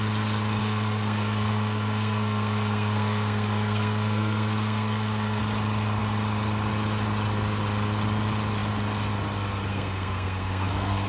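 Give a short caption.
Boat engine running steadily at speed with a deep, even hum, over the rush of water from the wake.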